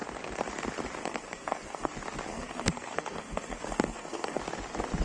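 Steady rain falling, with many individual drops ticking sharply close by. A few low thuds come near the end.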